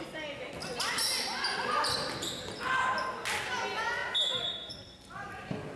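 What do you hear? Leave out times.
Sounds of a basketball game in a gymnasium: a ball bouncing on the hardwood court amid calling voices of players and spectators, echoing in the large hall.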